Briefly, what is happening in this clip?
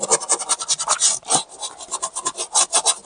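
A small artist's brush scrubbing quickly over a plastic stencil, working adhesive through its cut-outs.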